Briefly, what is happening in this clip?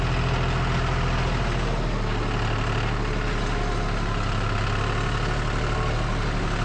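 Compact tractor's engine running steadily as the tractor drives along.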